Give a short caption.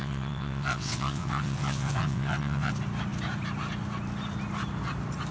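A pit bull whimpering in short, repeated whines.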